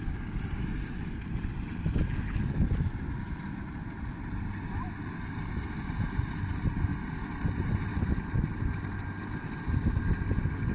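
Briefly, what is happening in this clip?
Wind buffeting the microphone, a loud uneven low rumble, over the steady drone of a combine harvester's engine working the rice field.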